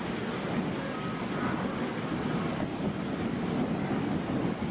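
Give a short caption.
Steady rumble of boat engines mixed with the rush of water from fire hoses spraying onto a burnt-out amphibious tour boat.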